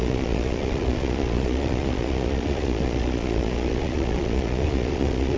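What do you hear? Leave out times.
Camera drone's propellers whirring steadily overhead, an even noise that does not change.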